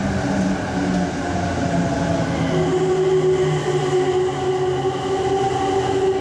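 JR East E257 series limited express electric train passing at reduced speed because of snow: a steady rumble of the cars going by, with humming tones that slowly fall in pitch and a higher steady tone joining about two and a half seconds in.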